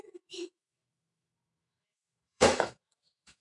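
A foam dart from a Nerf Longshot blaster lands with one sharp smack close by, about three-quarters of the way through, after a near-silent stretch.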